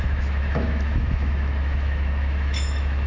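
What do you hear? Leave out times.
Large diesel engine idling with a steady low rumble, with scattered knocks and clunks, about eight in all, as heavy wooden cribbing blocks are lifted and set down on a lowboy trailer deck.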